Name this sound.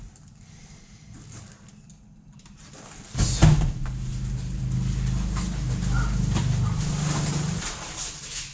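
plastic wrapper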